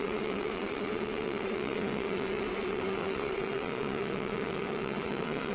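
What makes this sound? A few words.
drone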